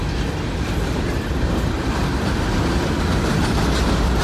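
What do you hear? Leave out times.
Open-top hopper cars of a BNSF coal train rolling past.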